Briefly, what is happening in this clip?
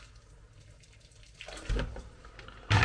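Food packaging being torn open and handled, with crinkling and rustling.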